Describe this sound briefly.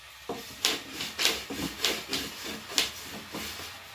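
Thin wooden rolling pin rolling out flatbread dough on a floured wooden board.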